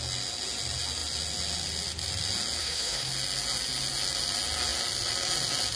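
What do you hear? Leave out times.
Electric arc welding on an exhaust pipe: the arc crackles and hisses in a few short starts and stops.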